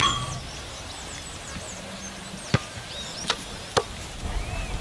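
A football being kicked on a grass field: four sharp thuds of boot striking ball, a loud one just after the start and three more in the second half, the last two about half a second apart.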